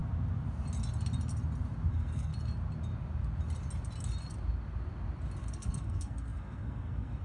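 Metal climbing gear (carabiners and trad protection on a harness rack) jingling and clinking in several short bursts, over a steady low rumble.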